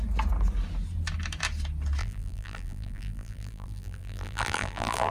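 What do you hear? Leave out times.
Bolts on an ATV engine's electric-starter cover being fitted and tightened by hand: small metal clicks and taps of tool on metal.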